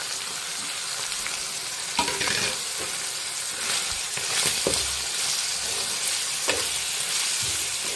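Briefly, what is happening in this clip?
Chicken pieces sizzling in oil in a coated frying pan while a steel spoon stirs and scrapes through them, with a few sharp knocks of the spoon against the pan.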